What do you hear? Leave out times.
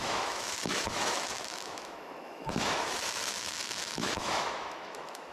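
Dominator 'Desert Oasis' 16-shot 200-gram firework cake firing.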